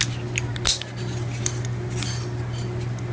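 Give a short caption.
Matt Diskin Fire folding knife being worked open and shut: a series of sharp metal clicks and snaps from the blade and its lock.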